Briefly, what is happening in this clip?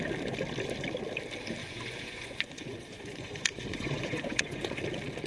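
Underwater bubbling from a scuba diver's regulator.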